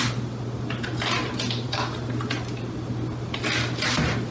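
Soft rustles and light taps of sliced cheese being taken from a plastic package and laid on raw beef slices, with one dull knock about four seconds in, over a steady low hum.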